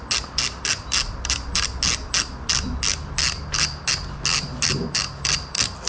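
Socket ratchet wrench clicking steadily, about four clicks a second, as it is worked to unscrew the spark plug from a Honda GX35 four-stroke engine.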